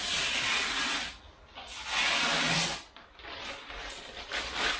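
Protective plastic film being peeled off the clear plastic lid of a Bambu Lab AMS: a long peel of about a second, a louder one about two seconds in, then shorter, softer pulls near the end.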